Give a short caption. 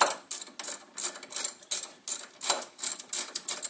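Socket ratchet wrench clicking in quick runs as the bolt holding the brake line bracket is run in.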